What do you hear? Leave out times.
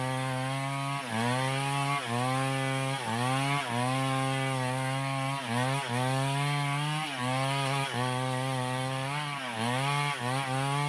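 Large two-stroke chainsaw running at high revs while cutting wood.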